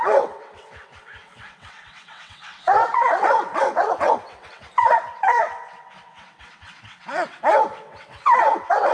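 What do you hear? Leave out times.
A pack of bear hounds barking treed at the foot of a tree, many dogs' barks overlapping in dense bursts.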